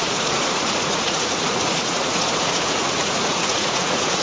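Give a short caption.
Rain falling steadily: an even hiss that holds the same level throughout.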